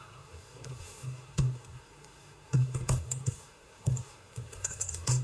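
Computer keyboard typing: about a dozen irregular keystrokes, some in quick little clusters.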